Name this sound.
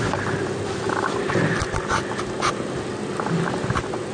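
handling noise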